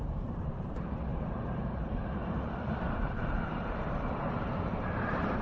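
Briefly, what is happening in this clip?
Metro train approaching: a steady rumble that grows gradually louder.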